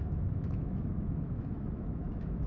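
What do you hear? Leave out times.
Steady low outdoor rumble, with faint scattered ticks over it.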